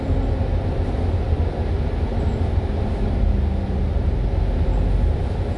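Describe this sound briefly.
Cabin sound of a moving MAN A95 double-decker bus: a steady low drone from the diesel engine and driveline, with road rumble.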